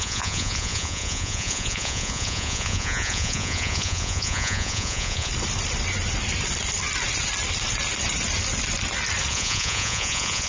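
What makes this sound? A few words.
frying meat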